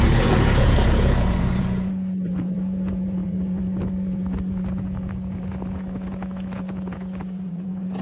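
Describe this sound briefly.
Outboard jet motor of a drift-boat-style jon boat running the boat at speed, with wind and water rushing past.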